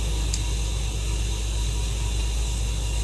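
Steady low hum and hiss of background noise with no other activity, and a faint tick about half a second in.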